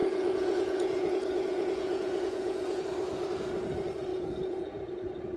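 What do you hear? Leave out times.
HengLong 1/16 RC Sherman tank running: a steady mechanical whine.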